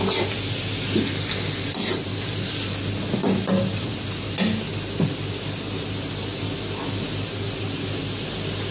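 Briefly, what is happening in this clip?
Beef pieces sizzling in a metal wok as a metal spatula stirs them, scraping and knocking against the pan.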